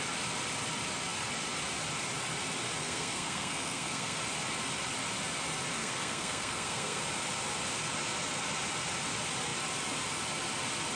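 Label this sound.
heavy machinery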